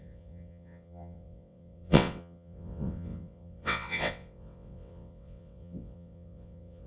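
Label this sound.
teapot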